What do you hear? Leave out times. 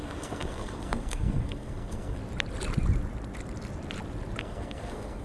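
Sea water lapping against a rocky shore, with wind buffeting the microphone in a few low surges and scattered sharp clicks.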